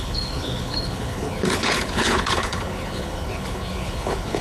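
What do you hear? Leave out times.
A spade digging into a red metal wheelbarrow of compost.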